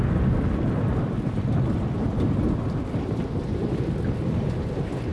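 Thunderstorm: rain falling steadily under a low, continuous rumble of thunder.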